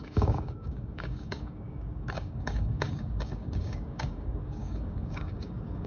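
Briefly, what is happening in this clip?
A deck of tarot cards being shuffled by hand.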